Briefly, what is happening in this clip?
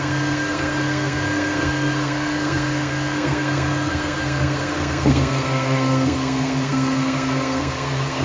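FDM 3D printer printing: its stepper motors whine in steady tones over a hum that pulses as the print head shuttles back and forth, with a fan hiss underneath.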